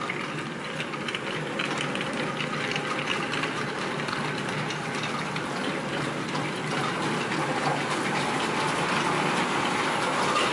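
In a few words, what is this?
model train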